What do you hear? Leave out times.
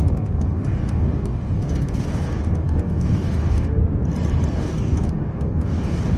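Spinning reel being cranked in spells while fighting a hooked spotted bay bass, a fine mechanical whirring and clicking that stops and starts, over a steady low rumble.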